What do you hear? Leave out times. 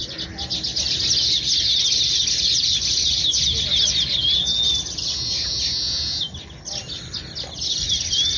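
A colony of baya weavers chattering.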